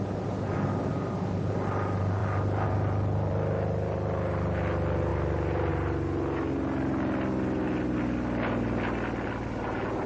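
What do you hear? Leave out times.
Vought F4U Corsair's Pratt & Whitney R-2800 radial engine and propeller droning in flight.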